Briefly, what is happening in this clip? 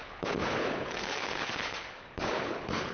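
Pyroland Hexenblitz consumer firework battery (cake): the lit fuse fizzes.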